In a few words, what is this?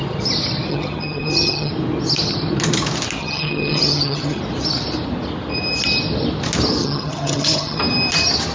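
linear actuator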